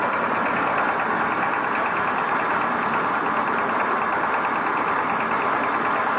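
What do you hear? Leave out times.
Diesel engine of a concrete mixer running steadily with a fast, even chug.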